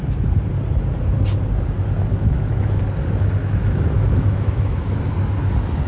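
Steady low engine hum of a motor vehicle running, with a brief sharp click about one and a half seconds in.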